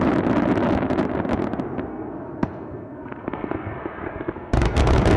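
Aerial fireworks display: a dense run of shell bursts and crackling that dies away after a couple of seconds, with one sharp lone bang near the middle. A sudden loud new salvo of bursts starts about four and a half seconds in.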